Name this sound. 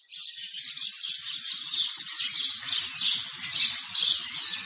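bird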